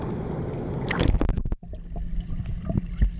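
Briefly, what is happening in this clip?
Pool water lapping steadily heard above the surface.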